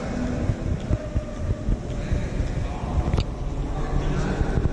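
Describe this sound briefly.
Indistinct chatter of a crowd of visitors in a large marble hall, over a steady low rumble, with a few sharp clicks.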